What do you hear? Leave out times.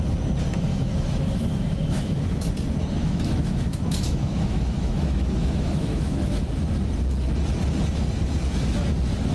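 Vienna tram running along its track, heard from inside the car: a steady rumble of wheels and running gear.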